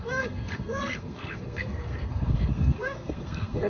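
Domestic ducks quacking: about four short quacks spread across a few seconds, with a low rumble on the microphone about two and a half seconds in.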